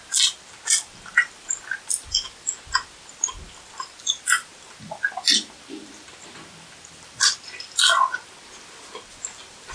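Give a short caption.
A person biting into and chewing a piece of heavily topped pizza: irregular sharp mouth clicks and smacks with short quiet gaps between them.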